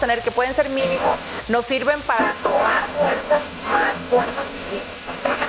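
A woman talking continuously.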